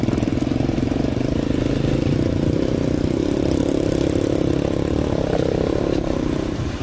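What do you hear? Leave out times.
Aveta Ranger Max Explorer motorcycle engine running as it is ridden off-road.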